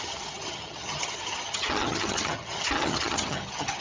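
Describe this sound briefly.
Riveting press setting rivets through a folding ladder's metal hinge plates, heard as repeated sharp metallic knocks and clinks in clusters.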